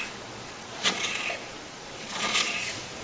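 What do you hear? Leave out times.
A small kitchen knife slicing a fresh strawberry on a wooden cutting board: about five sharp taps of the blade meeting the wood, unevenly spaced.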